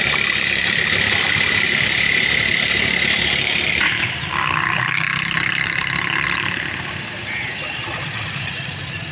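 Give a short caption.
Spade scraping and splashing in wet mud, with water running through a cut in a mud field bund, over a steady low hum.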